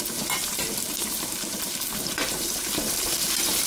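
Onions, green chillies, whole spices and freshly added mint and coriander leaves sizzling in hot oil in a pressure cooker while a metal spoon stirs them, scraping and knocking against the pot a few times. The sizzle gets louder near the end.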